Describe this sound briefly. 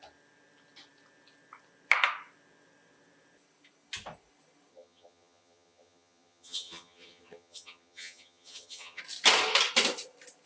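Kitchen handling sounds: a few scattered clinks and knocks.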